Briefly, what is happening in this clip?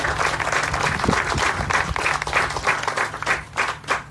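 Audience applauding, a crowd of hands clapping.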